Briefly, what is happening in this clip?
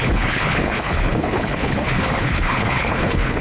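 Motor tricycle's engine running as it travels along a road, with wind rumbling on the microphone.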